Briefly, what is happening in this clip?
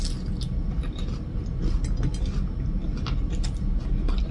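A bite into a crispy fried lumpia spring roll.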